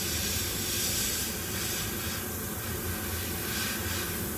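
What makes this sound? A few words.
airbrush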